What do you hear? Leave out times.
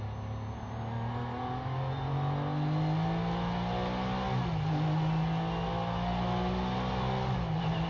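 Porsche GT3 race car's flat-six engine heard from inside the cabin, accelerating hard through the gears.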